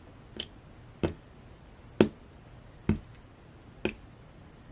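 Blue slime being lifted and stretched by hand, giving short sharp wet clicks and pops, about one a second, the last a quick double.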